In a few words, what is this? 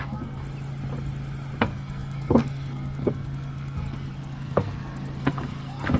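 footsteps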